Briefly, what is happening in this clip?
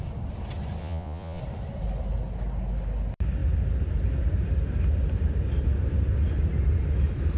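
Diesel locomotives running past with a loud, steady low rumble and engine hum.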